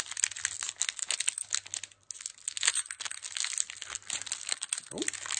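Foil wrapper of a Pokémon card booster pack crinkling and tearing as it is opened by hand, a dense run of irregular crackles.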